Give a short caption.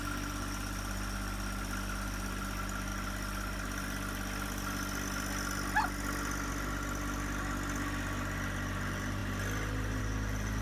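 John Deere 1025R compact tractor's three-cylinder diesel engine running steadily while the tractor drives and works its front loader.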